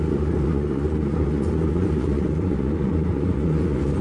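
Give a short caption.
MV Surovi-9's twin six-cylinder Daihatsu marine diesel engines running steadily with a rhythmic beat while the launch is under way.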